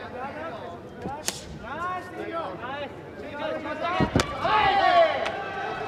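Kickboxing strikes landing: two sharp smacks, about one and a half seconds in and again past four seconds, amid shouting voices from ringside, with the loudest shout just after the second smack.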